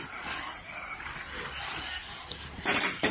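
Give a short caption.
Electric 1:10-scale RC rally car driving on a hard court surface.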